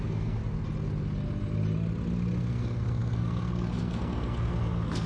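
Farm tractor engine idling steadily, a little louder from about one and a half seconds in, with a short sharp click near the end.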